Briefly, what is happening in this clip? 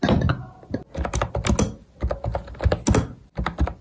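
Fast typing on a computer keyboard with round, typewriter-style keycaps: a clatter of key clicks in quick runs with brief pauses.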